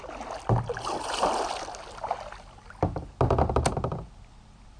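Water splashing beside a plastic kayak, then a quick run of sharp knocks against the kayak hull about three seconds in.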